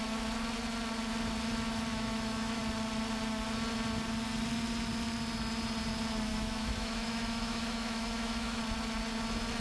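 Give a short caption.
3DR Iris+ quadcopter's four brushless motors and propellers humming at a steady pitch, heard from the camera on the drone, with a rough low rumble underneath.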